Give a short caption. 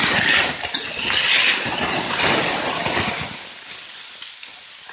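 Sliced bamboo shoots sizzling in oil in a stainless steel wok while a metal spatula stirs and scrapes them, with frequent sharp clicks of the spatula on the wok.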